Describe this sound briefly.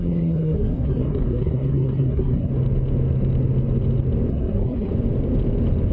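2000 Honda Civic Si's 1.6-litre VTEC four-cylinder engine heard from inside the cabin while driving, a steady engine drone over road and tyre rumble.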